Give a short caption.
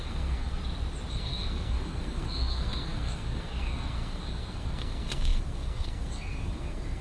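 Small garden songbirds chirping and trilling on and off over a steady low outdoor rumble.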